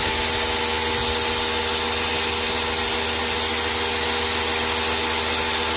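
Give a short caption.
Pressure washer running, its jet spraying onto concrete paving slabs: a steady hiss over the machine's even hum.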